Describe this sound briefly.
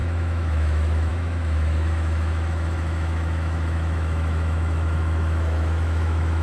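Diesel engine of a small crawler bulldozer running steadily with a low, even hum while it pushes soil.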